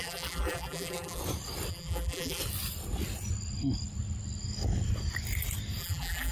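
A macaque biting into and chewing a raw cucumber, with short crisp crunches and clicks over the last couple of seconds. Before that comes one brief low thump about three and a half seconds in, the loudest sound.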